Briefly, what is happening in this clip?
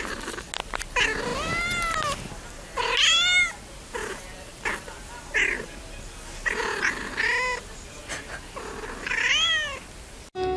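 Cats meowing. First a black-and-white kitten gives loud, drawn-out meows.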